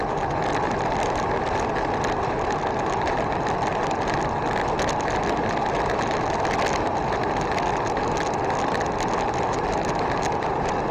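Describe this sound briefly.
Loud, steady rushing noise of a bicycle ride on a wet road, picked up by a bike-mounted camera: wind over the microphone and tyre hiss.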